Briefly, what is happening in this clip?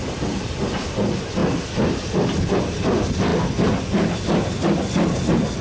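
BR Standard Class 2 2-6-0 steam locomotive No. 78018 passing with a train, its exhaust beating rhythmically with steam hissing.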